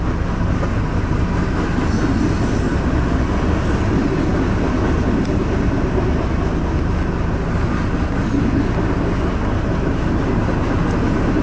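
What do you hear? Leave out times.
Freight train cars rolling past: a steady rumble and clatter of covered hopper and tank car wheels on the rails.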